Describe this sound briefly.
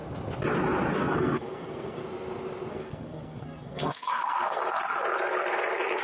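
Electric hot water dispenser running.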